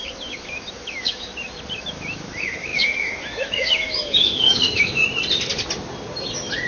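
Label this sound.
songbirds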